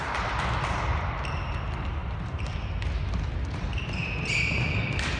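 A handball bouncing on an indoor sports-hall court as players dribble and run, in a reverberant hall, with a few short high squeaks.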